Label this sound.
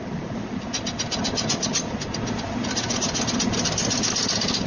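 woodworking tools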